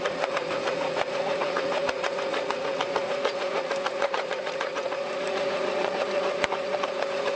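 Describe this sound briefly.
1/16-scale RC model jaw crusher (Supershark KBM 11065) running.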